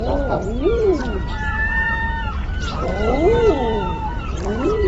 Seahouses, UK - eider ducks ...
Seahouses harbour ... eider ducks calling ... calls from ... herring gulls ... house sparrow ... starling ... black-headed gull ... background noise ... LS 11 integral mics ...
15 November